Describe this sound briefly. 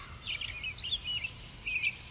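Nature soundscape: a steady, fast-pulsing insect chorus like crickets, with frequent short bird chirps and calls over it and a low steady rumble beneath.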